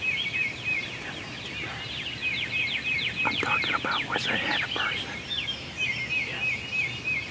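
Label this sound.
wild turkey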